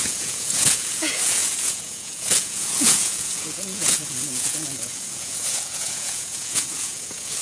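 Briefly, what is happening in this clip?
Sheaves of cut rice being struck against a hard surface to thresh out the grain.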